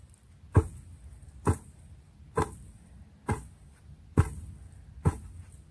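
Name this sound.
hoe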